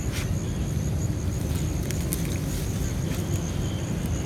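An insect trills steadily on one high, slightly wavering note over a low rumble of wind on the microphone, with a few faint rustles and clicks.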